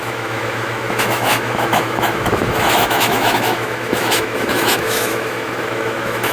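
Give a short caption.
Black felt-tip marker writing on cardboard, in many short strokes, over a steady low hum.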